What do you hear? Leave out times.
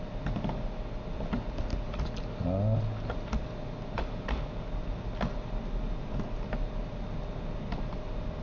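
Computer keyboard keys and clicks tapped at an irregular pace, over a faint steady hum.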